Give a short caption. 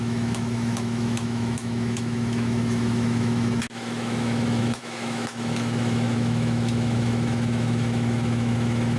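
A hand hammer strikes a steel knife blade on a steel-post anvil.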